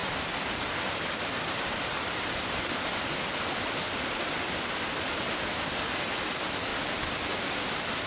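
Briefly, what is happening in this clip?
River rapids and a small waterfall rushing over rocks in heavy white water: a loud, steady roar of water.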